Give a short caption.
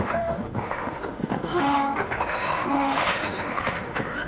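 Horses' hooves clopping with scattered knocks and short calls through a busy camp background.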